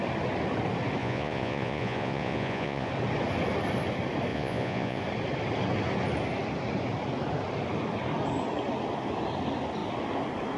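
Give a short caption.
Fast creek water rushing over rocks in a steady, even rush.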